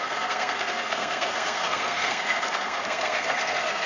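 Spinning reel whirring steadily with fast fine clicking under the load of a big hooked jack crevalle.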